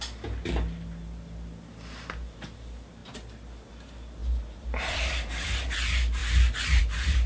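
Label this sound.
lint roller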